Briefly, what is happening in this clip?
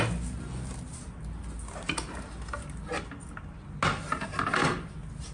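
Hard plastic serving-tray pieces of a rotating buffet set clacking and knocking as they are handled and fitted together, with scattered sharp clacks and a few longer rustling stretches.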